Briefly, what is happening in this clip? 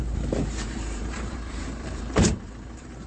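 A car's engine running low and steady.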